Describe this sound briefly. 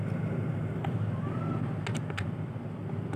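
Scattered clicks and rubbing of a phone and a lapel microphone being handled while the mic is clipped on, over a steady low hum.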